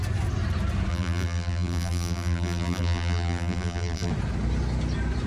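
Steady low rumble of motor vehicles on the road beside the stall, with a single sharp click about two-thirds of the way through.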